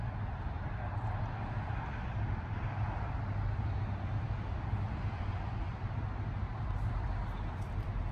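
Steady road-traffic noise: a continuous low rumble with a hiss of passing cars.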